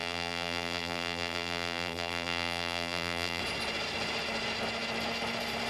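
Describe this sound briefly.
Horse-powered sweep turning a tumbling rod and gear jack to drive a Case Agitator threshing machine: a steady, unchanging mechanical rattle with a constant hum.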